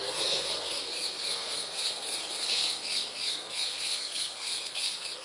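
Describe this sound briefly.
Many small birds chirping rapidly and without let-up, a dense chorus of quick high calls broken by a few short pauses.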